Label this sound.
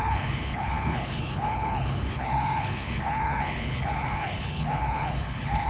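cat toy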